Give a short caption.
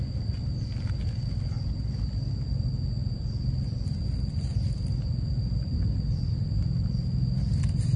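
Outdoor ambience: a steady low rumble under a continuous, high-pitched insect trill that holds one pitch throughout. A few light rustles and clicks come from the mesh sack being handled.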